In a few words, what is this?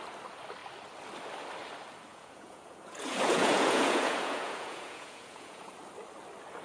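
ocean waves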